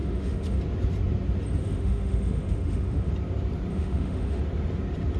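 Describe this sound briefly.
A parked pickup truck's engine idling, heard inside the cab: a steady low rumble with a constant hum.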